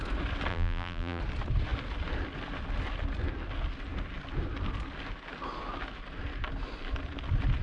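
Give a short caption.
Mountain bike rolling over a rough, rocky dirt trail: the tyres crunch on gravel amid a constant clatter of small clicks and rattles. A low rumble of wind on the microphone comes and goes underneath.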